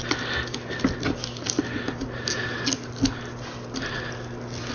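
Putty knife scraping a dishwasher's inner door panel clean: a run of irregular light scrapes and ticks.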